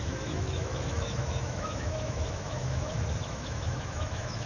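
A flying insect buzzing with a faint steady hum, over a constant low outdoor rumble, with many short high chirps of small birds scattered through it.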